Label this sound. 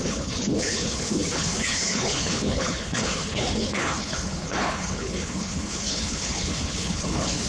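ambience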